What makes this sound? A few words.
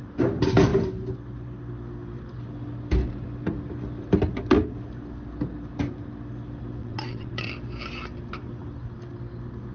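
vending machine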